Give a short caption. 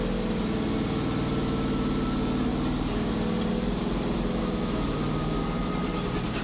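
Scania drag-racing truck's diesel engine running and being revved, its pitch rising and falling.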